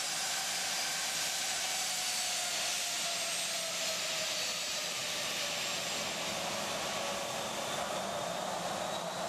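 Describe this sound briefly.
Boeing 737's CFM56 turbofan engines whining at taxi power close by, a loud steady whine whose tones slowly waver in pitch.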